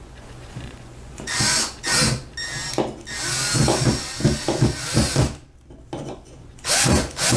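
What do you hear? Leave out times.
Power drill-driver driving screws through a wooden bracket into plastic drywall anchors. It runs in a series of short trigger bursts.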